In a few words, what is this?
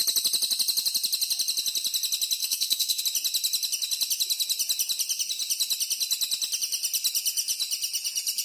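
songbird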